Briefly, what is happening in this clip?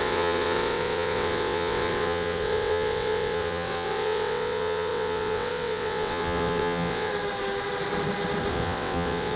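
Mini quadcopter's four Sunnysky 2300 brushless motors and propellers whining in flight, heard from the onboard camera. Several close pitches waver up and down together as the throttle changes.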